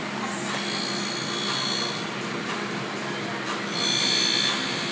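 Tool and cutter grinder running with a steady motor hum while a router bit is ground against the wheel in two passes, each a high-pitched grinding hiss of one to two seconds, the second louder.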